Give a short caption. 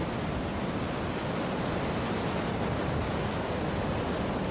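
Mediterranean surf breaking and washing over shoreline rocks, with wind buffeting the microphone.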